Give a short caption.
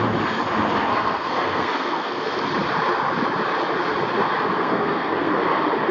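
Four turboprop engines of a Lockheed C-130 Hercules transport plane running steadily as it lands and rolls down the runway.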